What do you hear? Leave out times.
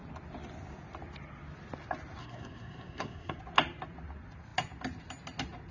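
Metal clicks and clinks of drum brake shoes, return springs and adjuster being worked into place on a Nissan Sentra's rear backing plate, irregular and scattered.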